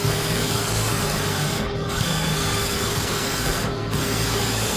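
Roland wide-format inkjet printer running a print job: a steady hiss with a low hum, dipping briefly about every two seconds as the print head makes its passes.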